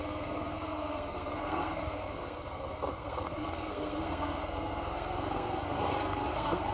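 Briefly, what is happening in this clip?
Motorcycle engine running while the bike is ridden along a dirt trail, its pitch rising and falling with the throttle.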